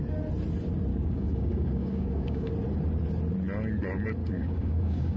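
Steady low engine and road rumble of a vehicle on the move, with a voice speaking briefly about three and a half seconds in.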